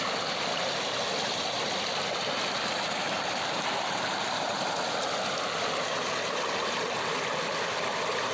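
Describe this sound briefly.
Mountain stream running over rocks: a steady, even rush of water.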